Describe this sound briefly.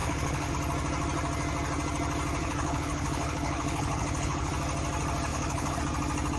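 DH150 water well drilling rig's engine running steadily with a fast, even pulse, as the power head turns the first drill pipe forward, drilling down into the ground.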